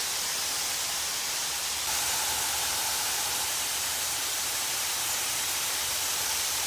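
Fine water spray falling on garden plants and paving, a steady hiss that rises slightly about two seconds in.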